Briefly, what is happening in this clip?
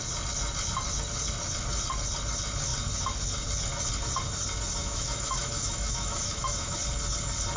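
Monark mechanical cycle ergometer being pedalled steadily: a continuous whirr from the spinning flywheel and its friction belt.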